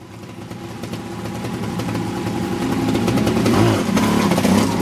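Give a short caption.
Trials motorcycle engine running in short blips and bursts of throttle as it climbs over rocks.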